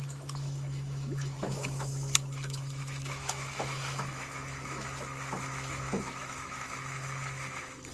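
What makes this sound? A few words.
boat motor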